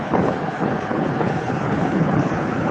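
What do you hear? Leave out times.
Wind buffeting the microphone over the steady noise of an Airbus A330-300's Rolls-Royce Trent 700 jet engines.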